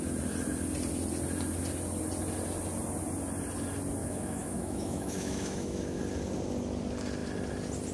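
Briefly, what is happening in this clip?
Outdoor ambience of a steady high insect drone, a few short bird chirps and a low, steady engine hum.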